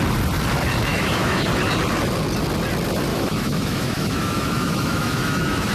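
Jet engine noise from a jet-powered land-speed-record car at speed: a loud, steady rush that starts suddenly, with a faint high whine rising slightly from about four seconds in.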